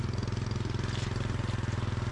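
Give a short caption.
Motor scooter engine running steadily, heard from on the bike as it rides along a rough dirt track.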